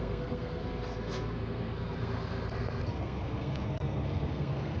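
Steady truck engine and road noise heard from inside a truck cab, a low running rumble with no change in pace.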